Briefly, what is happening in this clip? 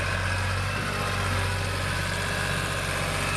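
New Holland LX885 skid steer's three-cylinder diesel engine running as the machine drives and works its bucket.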